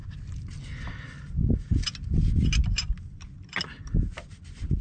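Metal clicks and clinks of a combination wrench being fitted onto and worked on a truck starter's mounting bolt, irregular and scattered, with a few dull knocks about one and a half to three seconds in.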